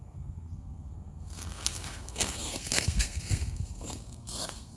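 Footsteps through leafy ground cover and leaf litter on a woodland floor: a series of steps starting about one and a half seconds in, as someone walks up and crouches down.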